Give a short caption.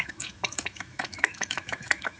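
Vinegar poured from a plastic bottle into a plastic tub, the stream splashing into the liquid with many small sharp splashes and drips.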